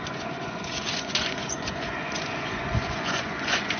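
Knife cutting a hand of green bananas free from the bunch, a run of sharp crackles and clicks as the blade works through the fibrous stalk, starting about a second in.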